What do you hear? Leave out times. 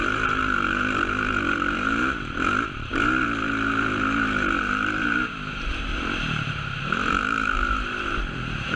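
Motocross dirt bike engine revving up and down over and over as the rider works the throttle through the track, heard from a helmet-mounted camera.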